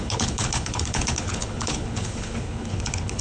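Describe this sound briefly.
Typing on a computer keyboard: a run of quick, irregular key clicks with brief pauses between words.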